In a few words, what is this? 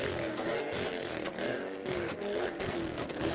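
car engine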